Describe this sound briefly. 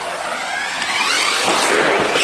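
Radio-controlled truck's motor whining up and down with the throttle as it drives over dirt.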